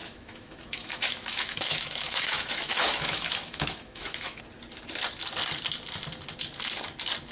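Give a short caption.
Foil trading-card pack wrappers crinkling and tearing open, with cards handled and slid against each other; irregular crinkles broken by sharp snaps.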